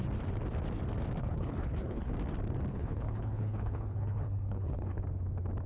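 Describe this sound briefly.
Wind buffeting the microphone of a car-mounted action camera, over the low drone of the car's engine and road noise.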